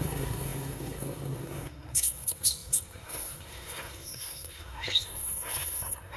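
High-pitched squeals and short rising cries, typical of a baby monkey, over a low steady hum that cuts off about one and a half seconds in.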